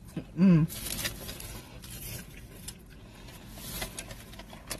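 Foil-lined paper wrapper of a fast-food chili dog crinkling and tearing in short rustles as it is pulled open around its cardboard tray. A brief hummed voice sound about half a second in is the loudest moment.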